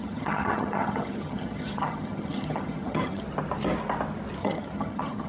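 Metal fork clinking and scraping against a ceramic bowl while chopped callaloo stuffing is stirred. The knocks come irregularly, the loudest about half a second in.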